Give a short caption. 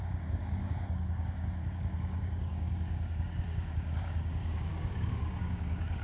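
Steady low engine rumble throughout.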